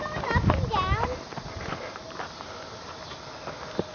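Running footsteps thudding on a dirt trail, with short vocal sounds over them, for about the first second and a half; then the running stops and it goes quieter, leaving a few faint ticks and a faint steady tone.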